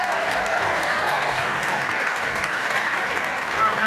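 Large football stadium crowd applauding steadily at full time, a continuous wash of clapping from the stands.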